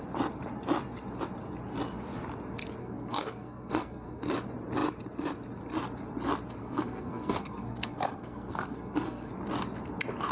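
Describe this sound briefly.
Close-up mouth sounds of a person eating pecel of boiled papaya and cassava leaves by hand: chewing with frequent irregular wet clicks and smacks, over a steady low hum.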